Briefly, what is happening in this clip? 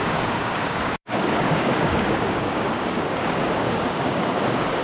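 Whitewater rapids rushing around a kayak, heard from the boat as it runs the river.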